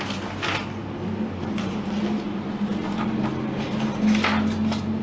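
Paper and cardstock pages of a handmade journal being turned by hand: a series of short rustles and page flaps, the loudest about four and a half seconds in.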